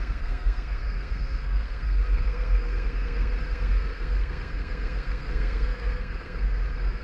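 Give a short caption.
Wind rushing and buffeting over the camera's microphone on a moving motorcycle, with the bike's engine running steadily at road speed underneath.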